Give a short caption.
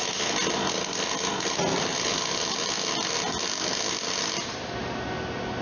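Robotic arc welding by a Fanuc ArcMate 100iB: the welding arc crackles and hisses steadily through two welds.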